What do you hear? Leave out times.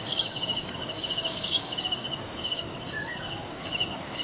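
A steady evening chorus of insects, crickets among them, with an evenly pulsing chirp.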